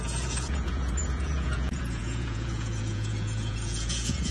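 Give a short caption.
Small crawler bulldozer's diesel engine working under load as its blade pushes a heap of broken rock and dirt, with rocks grinding and clattering against the blade and tracks.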